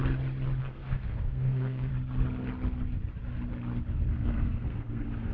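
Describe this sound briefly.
Rolls-Royce Merlin V12 engine of a Hispano HA-1112-M1L Buchón (licence-built Messerschmitt 109 G-2) in aerobatic flight.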